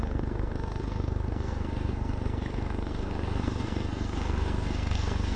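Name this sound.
helicopter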